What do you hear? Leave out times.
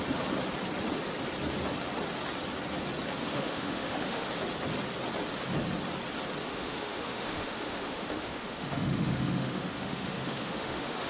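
Thunderstorm: steady rain hissing, with a few low rolls of thunder that swell and fade.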